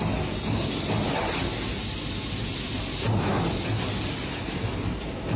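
CNC turret punch press punching sheet metal: quick runs of sharp strokes, each a thud with a hissy crack, with short pauses between the runs as the sheet is moved to the next position, over a steady machine hum.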